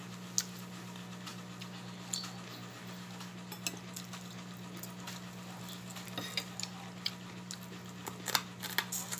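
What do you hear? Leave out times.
Eating sounds at a table: scattered soft clicks and taps of fingers and dishes on an enamel plate as food is eaten by hand.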